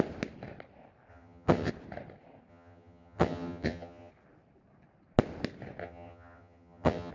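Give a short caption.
Fireworks going off in a steady sequence.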